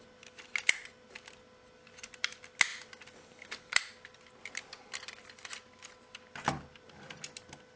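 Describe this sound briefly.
Hard plastic parts of a G1 Sixshot Transformers figure clicking and snapping as they are rotated and locked into place by hand. The clicks come irregularly.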